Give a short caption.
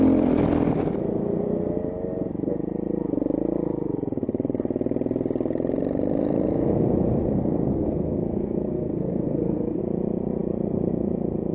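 Enduro motorcycle engine heard on board, its pitch rising and falling in surges as the throttle is opened and closed.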